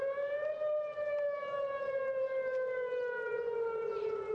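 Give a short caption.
Outdoor tornado warning siren wailing loudly.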